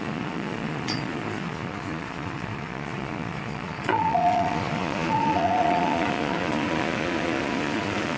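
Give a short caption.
MTR M-Train passenger car's steady running hum while standing at a platform.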